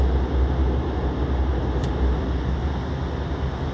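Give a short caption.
Airliner cabin noise as the aircraft taxis: a steady deep rumble of the engines and airframe.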